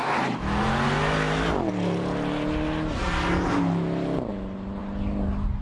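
Porsche Panamera Turbo's twin-turbo V8 accelerating hard as the car drives by, growing louder as it approaches, its pitch climbing and dropping back at several quick upshifts before it holds steady near the end.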